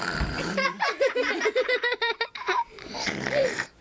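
Young boys laughing hard in a quick run of ha-ha-ha, breaking off briefly about three seconds in and starting again. It opens with a short low rasping noise in the first second.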